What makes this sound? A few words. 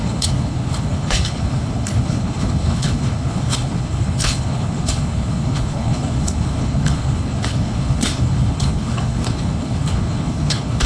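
taps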